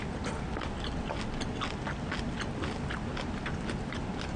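Close-up chewing of a mouthful of cooked hot pot greens, with wet mouth clicks and smacks at about three a second.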